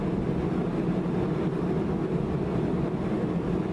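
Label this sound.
hammer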